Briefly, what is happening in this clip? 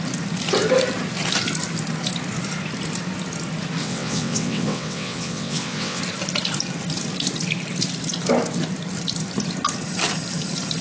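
Kitchen tap running into a stainless steel sink while a squid is washed and peeled under the stream, water splashing off the hands and squid, with many small clicks and knocks scattered throughout.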